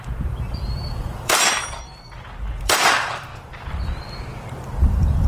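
Two gunshots about a second and a half apart, each with a short echo trailing off. They come from other shooters on the range, not from the pistol held in hand.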